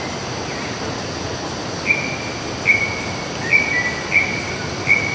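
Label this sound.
bird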